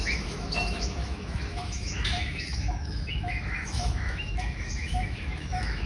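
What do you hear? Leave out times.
Small birds chirping and twittering in the background.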